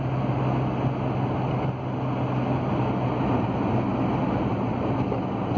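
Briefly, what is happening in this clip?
Ford Transit van's diesel engine and road noise heard from inside the cab while driving, a steady low hum.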